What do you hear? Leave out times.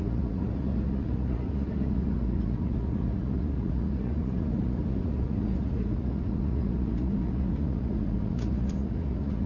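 Steady cabin noise of an Airbus A319 on approach, the engines and airflow making an even low roar with a constant hum, heard from a seat over the wing.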